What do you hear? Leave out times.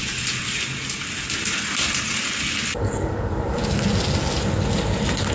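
N scale F7 model locomotive running along the track.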